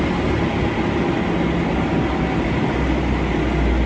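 Case 580 backhoe loader's engine running steadily at travelling speed, heard from inside the cab, with the low rumble getting heavier about three seconds in.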